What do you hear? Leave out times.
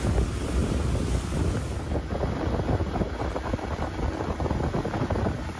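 Honda BF15 four-stroke outboard motor running steadily under way, driving an inflatable boat, with wind buffeting the microphone and water rushing past the hull.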